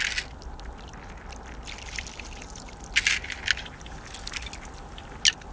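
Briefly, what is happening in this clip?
Shallow stream running over stones, with splashes and clatter as hands scrub potatoes and tomatoes in the water.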